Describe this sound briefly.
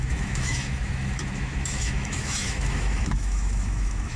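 Tortillas sizzling as they fry on a flat steel griddle.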